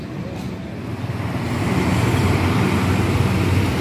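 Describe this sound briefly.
Diesel engine of a green express bus pulling out of a bus terminal exit, its low rumble growing steadily louder as it draws close.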